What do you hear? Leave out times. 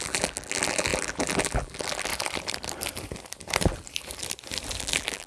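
Plastic packaging of a diamond painting kit crinkling and rustling as it is handled and unwrapped, with many small clicks.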